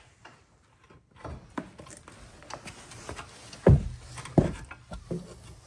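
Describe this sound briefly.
Scattered clicks, knocks and rubbing from hand work on a car's rear brake assembly as parts and tools are handled.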